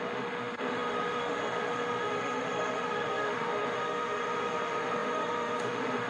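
Metal lathe running under power with its lead screw engaged, a single-point threading tool taking a pass on an M18 x 1.0 thread: a steady machine whine with several held tones, no change in speed.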